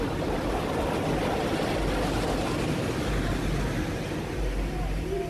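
Small waves washing onto a sandy beach: a steady rush of surf with an uneven low rumble underneath.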